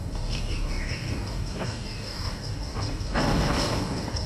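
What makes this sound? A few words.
outdoor ambience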